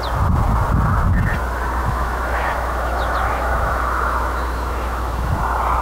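Birds calling outdoors, with a pair of thin rising chirps near the start and another pair about two and a half seconds in.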